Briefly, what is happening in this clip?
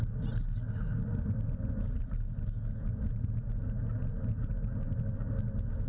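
Steady rumble of wheels rolling at speed on a dirt road, with wind on the microphone, as a dog-drawn rig is pulled along.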